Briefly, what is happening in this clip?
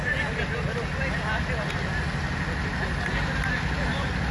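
Players' voices calling out across a small-sided football pitch, over a steady low engine-like hum, with a few sharp knocks of the ball being kicked.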